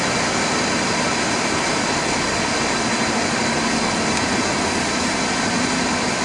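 Steady road and engine noise of a car driving along at an even speed, with a faint low engine hum under the tyre and wind noise, heard from inside the car.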